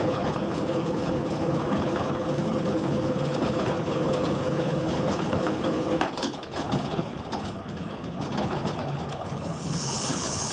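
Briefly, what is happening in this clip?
GWR steam railmotor No.93 running, with a rumbling, clattering railway noise.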